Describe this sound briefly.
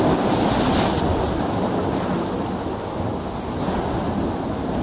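Sea waves breaking against a rocky shore over a steady wash of choppy surf. There are three louder crashes of spray.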